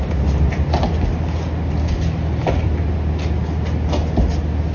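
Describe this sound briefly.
City street traffic: a steady low engine rumble, with scattered light clicks and taps over it.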